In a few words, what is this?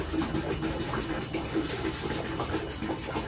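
pouring water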